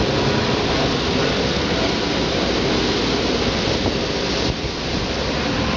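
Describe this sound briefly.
Street-sweeper truck working along the road, its brushes and suction fan giving a steady mechanical rushing noise with a faint held whine.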